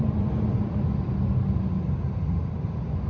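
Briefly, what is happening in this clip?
Electric commuter train running through a station platform without stopping.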